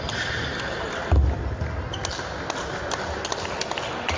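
Table tennis rally: the celluloid ball clicking sharply off the bats and the table, several times at uneven intervals. A heavy low thump stands out about a second in.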